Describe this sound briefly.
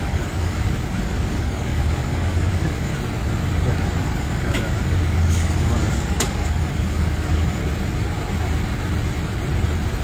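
Steady low road rumble of a moving ambulance, heard from the patient compartment, with occasional short knocks and rattles.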